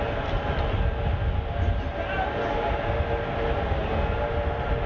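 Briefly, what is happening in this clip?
Two Victorian Railways R class steam locomotives approaching, with a steady low rumble.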